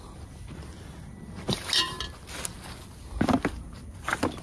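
Hand rummaging through a pile of junk and plastic bags: a few scattered knocks, clinks and rustles of objects being moved, the sharpest about two seconds in.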